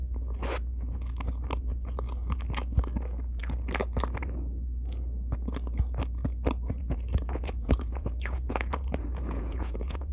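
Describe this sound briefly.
Close-miked mouth sounds of someone chewing soft cheesecake eaten from a wooden spoon: many short clicks and smacks scattered unevenly.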